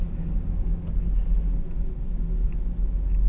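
Dodge Power Wagon driving over a snow-covered trail, its engine running with a steady low rumble, heard from inside the cab.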